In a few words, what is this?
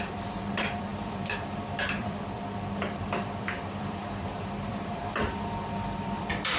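spatula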